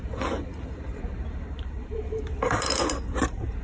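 Metal parts of an Angénieux Retrofocus lens clicking and clinking as it is taken apart by hand: a click at the start, a short scrape, then a cluster of sharp metallic clinks and scraping about three quarters of the way through.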